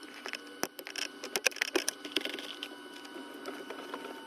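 Irregular clicks and scraping of a thin screwdriver working in the airbag release hole at the back of a Skoda Octavia mk2 steering wheel, unclipping the airbag. The clicks are densest in the first three seconds, then thin out.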